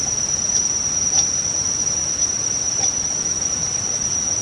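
Steady high-pitched insect chorus, with a few faint ticks.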